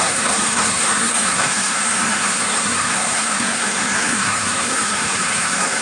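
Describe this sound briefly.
Commercial reverse-osmosis plant running: the steady hum of its high-pressure pump motor, with a few sharp knocks now and then.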